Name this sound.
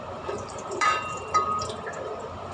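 pots and utensils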